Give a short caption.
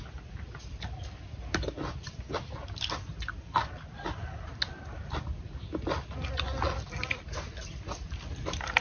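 Close-up chewing and crunching of spicy papaya salad with blood cockles and raw vegetables, in many short irregular clicks, with a steady low rumble underneath.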